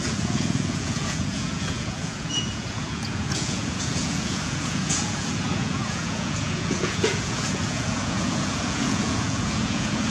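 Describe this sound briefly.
Steady outdoor background noise with a low rumble.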